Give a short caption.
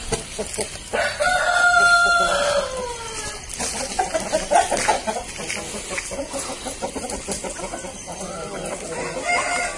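Chickens.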